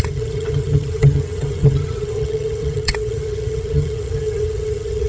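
Two sharp computer-mouse clicks, one just after the start and one about three seconds in, over a steady single-pitched tone. A few soft low thuds come between one and two seconds in.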